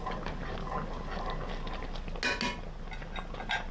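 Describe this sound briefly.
Dishes and utensils clinking and knocking in irregular bursts, several strikes with a short metallic ring.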